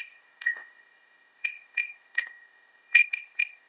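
Spektrum DX9 radio transmitter beeping as its roller is scrolled and pressed through the menus: eight short, separate beeps, most at one high pitch and two a little lower.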